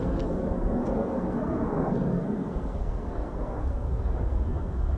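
Eurofighter Typhoon's twin EJ200 turbofans heard from the ground as the jet flies past: a steady, deep jet roar.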